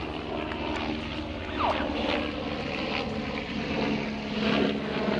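Propeller airplane flying overhead, its engine a steady drone that grows a little louder near the end.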